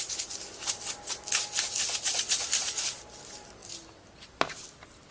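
Dry spice rub and herbs rattling in a plastic shaker jar as it is shaken to mix them: faint, quick rattles that stop about two and a half seconds in, then a single click.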